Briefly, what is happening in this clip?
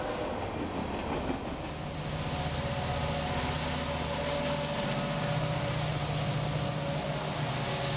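CSX diesel freight trains passing close by.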